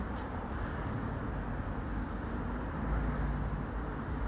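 Road traffic: cars passing close on a city street, a steady rumble of engines and tyres that swells deeper about three seconds in.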